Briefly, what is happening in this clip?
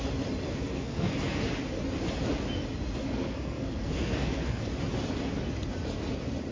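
Freight train of autorack cars rolling past, a steady rumble of wheels on rail.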